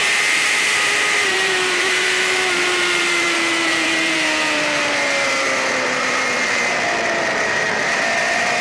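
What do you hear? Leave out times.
Racing sportbike engine running hard at high revs.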